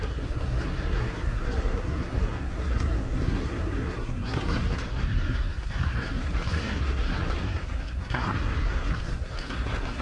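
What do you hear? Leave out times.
Wind buffeting the microphone during a fast mountain-bike descent, with the tyres crunching over loose dirt and rock and the bike rattling over bumps on a rough, rocky trail.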